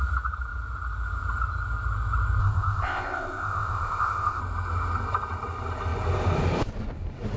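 Freight train running past close by with a heavy low rumble and a steady high-pitched tone, and a short horn toot about three seconds in. Near the end comes a loud burst of noise and knocks of the microphone being handled.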